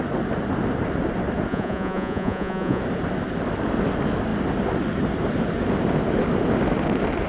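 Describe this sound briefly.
Ocean surf breaking and washing up the beach: a steady rush of waves that swells and eases slightly.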